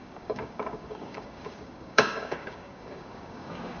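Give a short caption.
Handling noise from connecting network gear: an Ethernet cable's RJ45 plug clicking into a port and a small PoE switch being picked up and moved on a desk. A few scattered clicks and knocks.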